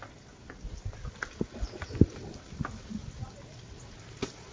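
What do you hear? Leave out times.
A metal slotted spoon stirring onions and ginger-garlic paste in an aluminium pot, with irregular clinks and taps against the pot over a faint sizzle of frying.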